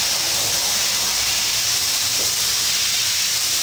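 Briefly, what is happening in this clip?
Airbrush spraying paint: a steady high hiss of compressed air through the nozzle.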